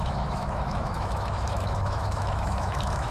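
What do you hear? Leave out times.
Water pouring from a small outfall into a drainage ditch.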